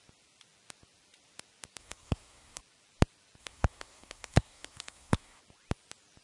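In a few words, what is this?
clicks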